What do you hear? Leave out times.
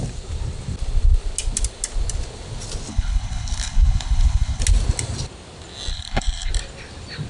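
Thin wooden plant stakes clicking and tapping against each other as they are handled, pushed into a potted plant's soil and gathered into a bundle, with leaves rustling and low handling bumps.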